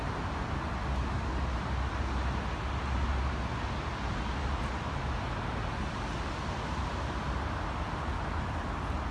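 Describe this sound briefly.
Steady hum of city traffic, an even wash of noise with a low rumble and no distinct events.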